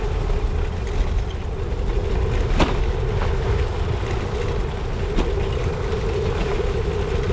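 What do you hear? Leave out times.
Bicycle in motion, heard from a handlebar-mounted camera: a steady low rumble of wind and tyres on tarmac with a constant hum, and occasional knocks as the bike goes over bumps.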